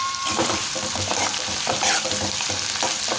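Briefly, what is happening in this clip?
Chopped onions sizzling and crackling in hot sesame oil in a kadai, being sautéed until brownish, while a spatula stirs and scrapes the pan.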